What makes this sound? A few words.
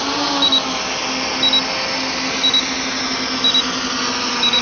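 quadcopter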